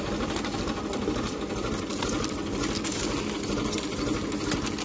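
Tractor's diesel engine running steadily, with a few light knocks.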